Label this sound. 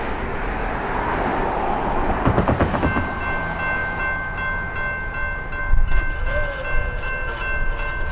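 train horn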